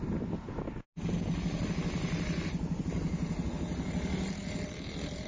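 Motorcycle engine running steadily while riding, heard from close up on the pillion seat. The sound cuts out completely for a split second just over half a second in.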